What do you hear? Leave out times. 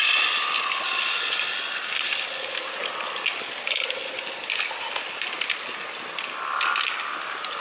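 Scattered clicks, scrapes and rustles of rice being packed by hand into an upright green bamboo tube.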